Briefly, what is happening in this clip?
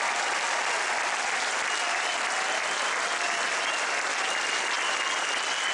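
Large audience applauding steadily, the clapping starting the moment the orchestra's final piece ends.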